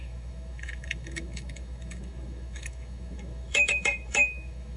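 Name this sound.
scissors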